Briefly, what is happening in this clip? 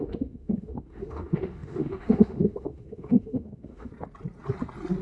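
Water slapping and gurgling against the hull of a 1965 Sunfish sailboat under way, in irregular splashes, mixed with wind rumbling on the microphone.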